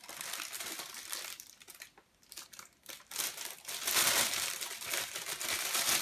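Clear plastic bag crinkling and rustling as a plastic tray is unwrapped from it, patchy at first and louder and steadier from about halfway through.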